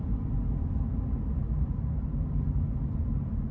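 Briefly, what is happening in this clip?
In-cabin road and engine noise of a 2001 Nissan Maxima GLE driving: a steady low rumble.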